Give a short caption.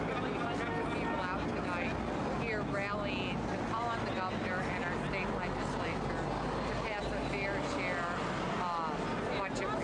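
A woman speaking continuously, close to the microphone, over a steady low background rumble.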